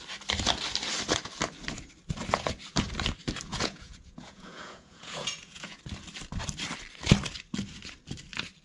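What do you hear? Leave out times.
Paper towel crumpling and rubbing in irregular rustles as silicone is smeared over the raw chipboard edge of a worktop basin cutout to seal it.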